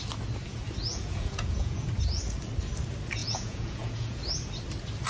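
A small bird chirping over and over, a short rising chirp about once a second, with a few sharp clicks, the loudest one near the end.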